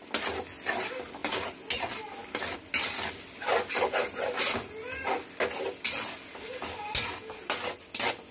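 A flat metal spatula scraping and stirring grated ash gourd frying in ghee in a hammered wok. Repeated sharp scrapes against the pan, about one or two a second, over a steady sizzle.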